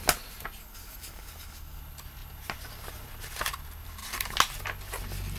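Pages of a paperback comic book being flipped and handled: scattered paper rustling with a few sharp crackles, the loudest about four and a half seconds in, over a steady low hum.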